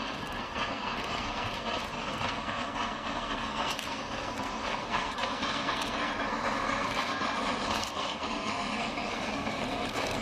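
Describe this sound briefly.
Quincy Railroad No. 2 steam locomotive working toward the listener with a train of freight cars, its exhaust chuffing in a steady beat and growing steadily louder.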